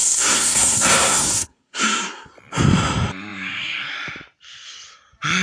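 A loud, harsh hissing noise that cuts off suddenly about one and a half seconds in, followed by a man's short gasps and strained groans in separate bursts.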